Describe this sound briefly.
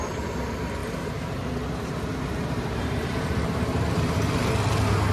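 Road traffic running steadily beside a roadside street stall.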